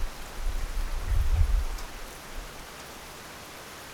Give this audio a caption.
Soundscapes > Nature
Rain at the House of Writers in Tarusa, Kaluga Region
wind, thunder, storm, nature, weather, rain, field-recording